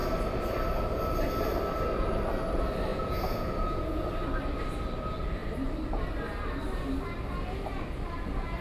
Minquan W. Rd. Station, Taipei - On the platform
On the platform waiting for the train, Binaural recordings, Sony PCM D50 + Soundman OKM II